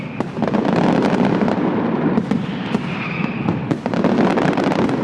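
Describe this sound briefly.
Fireworks display (castillo de fuegos artificiales): a continuous barrage of rockets bursting.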